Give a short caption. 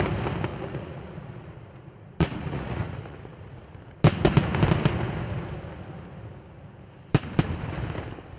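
Aerial firework shells bursting in steady succession.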